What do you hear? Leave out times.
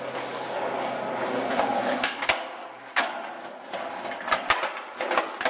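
Skateboard wheels rolling, swelling and fading, with several sharp clacks of the board hitting the ground. A faint steady low hum runs underneath.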